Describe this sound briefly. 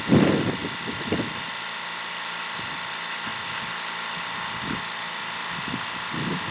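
Fortress 2-gallon, 1.2-horsepower tank air compressor running steadily with a constant whine while it pumps air into a Jeep tire through its coiled hose.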